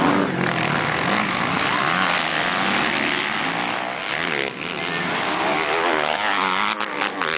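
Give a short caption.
Several motocross bikes racing on a dirt track, their engines revving up and down over one another as they ride through the jumps.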